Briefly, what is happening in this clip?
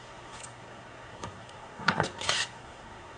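Small hard craft tools being set down and picked up on a glass craft mat.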